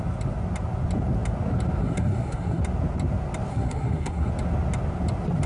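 Car cabin: steady low rumble of the idling car while it waits to yield, with an even ticking about three times a second from the turn-signal indicator.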